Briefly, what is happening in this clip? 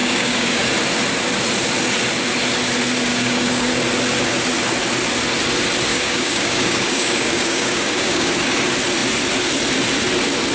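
Boeing 777 jet engines running at low taxi power.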